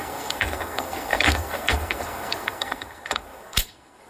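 A camera on its quick-release plate is fitted back onto a video tripod's fluid head, with a few soft knocks and rattles of plastic and metal. Near the end comes one sharp click as the plate latches into place.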